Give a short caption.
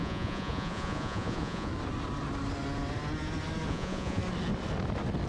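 Rotax 125 DD2 EVO two-stroke kart engine running hard from the driver's seat over a steady rushing noise. Its pitch climbs and drops several times as the kart accelerates down straights and eases off for corners.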